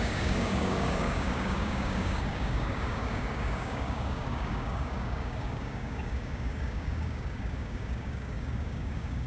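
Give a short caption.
City street traffic: a steady wash of passing vehicles. It becomes louder.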